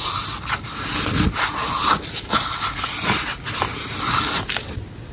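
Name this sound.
paper towel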